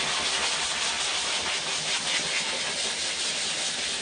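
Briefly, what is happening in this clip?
Dog grooming blow dryer running, a steady rush of air that brightens and dips in tone several times.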